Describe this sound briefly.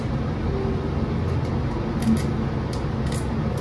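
Kitchen knife cutting through a tough piece of raw pumpkin: a string of sharp, irregular clicks and snaps as the blade bites the hard flesh, over a steady low hum.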